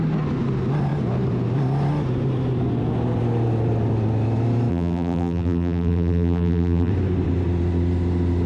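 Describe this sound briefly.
Small dirt-track race car's engine heard from on board, revving up and down sharply through the corners lap after lap.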